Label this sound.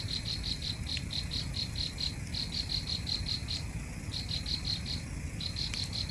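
insect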